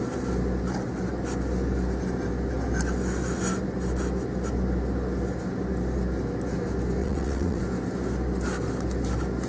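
Graphite lead in a dental surveyor rubbing along the teeth of a plaster dental cast while the cast is slid around on the surveyor table, a steady scraping with a few faint clicks. The lead is marking the height of contour on each tooth at the gum line.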